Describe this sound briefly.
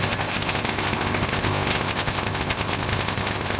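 Supercharged nitromethane-burning V8 of a nitro drag-racing car idling steadily, its exhaust a rapid, harsh crackle over a low, even drone.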